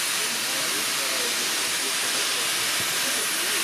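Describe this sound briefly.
Standing NSWGR 30 class tank steam locomotive 3016 venting steam with a loud, steady hiss. Faint voices sound underneath.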